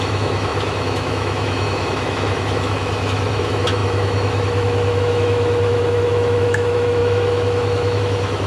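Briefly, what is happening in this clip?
Front-loading washing machine running with its drum turning: a steady motor hum with faint scattered ticks.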